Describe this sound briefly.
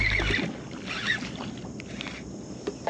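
Water sloshing and small splashes around a kayak as a small hooked bass is played on the line.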